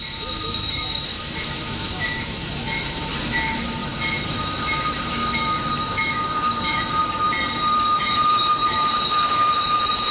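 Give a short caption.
Union Pacific GE AC6000CW and AC4400CW diesel-electric locomotives passing close and loud under power ("screaming"), with a steady high whine over the engine rumble, loudest as the units go by. The coal cars follow rolling past.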